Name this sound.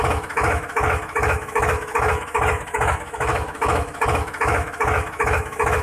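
tractor engine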